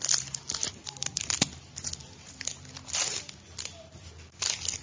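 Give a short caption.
Thin clear plastic packaging crinkling and crackling in irregular bursts as a small bead garland is handled and taken out of its plastic sleeve.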